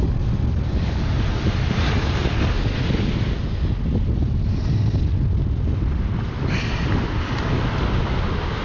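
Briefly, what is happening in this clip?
Wind buffeting the microphone in a steady low rumble, with the wash of surf breaking on the shore beneath it.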